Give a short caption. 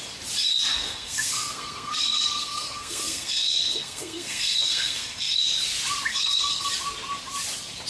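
Birds chirping.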